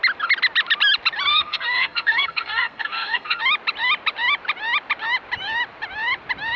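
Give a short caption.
A roost of Eurasian oystercatchers piping: many shrill calls in rapid, overlapping series, over a faint steady hiss, the squabbling of quite argumentative birds.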